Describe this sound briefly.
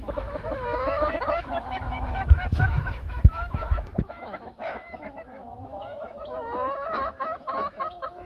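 Animals calling over and over in short, wavering high calls, on and off throughout.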